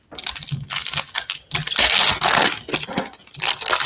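Foil wrapper of a basketball trading card pack being torn open and crinkled by hand: an irregular run of crackling rustles, loudest about two seconds in.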